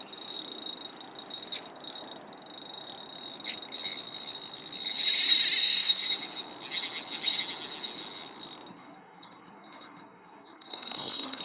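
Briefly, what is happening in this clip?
Drag of an ultralight spinning reel clicking in rapid bursts as a hooked fish pulls line off.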